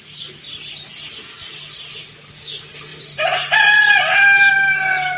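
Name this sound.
rooster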